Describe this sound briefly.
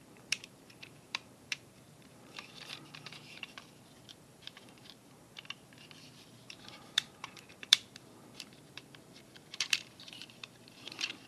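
Small plastic clicks and snaps of an MP-54 Reboost Transformers figure's joints and panels being moved by hand as it is transformed, with light handling rustle.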